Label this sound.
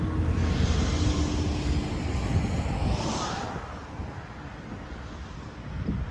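diesel locomotive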